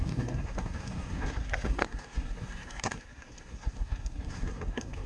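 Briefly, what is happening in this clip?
Mountain bike rolling fast down a dirt singletrack, heard through the bike-mounted camera: wind buffeting the microphone and tyre rumble over loose dirt, with frequent sharp clicks and rattles from the bike and stones.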